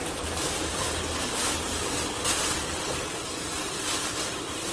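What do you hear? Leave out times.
Kitchen tap running steadily into a plastic basin, with splashing now and then as hands rub and turn cassava leaves in the water.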